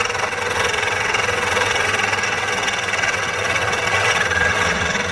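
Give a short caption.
Small bench metal lathe switched on and running steadily, motor and gear whine with the faceplate spinning.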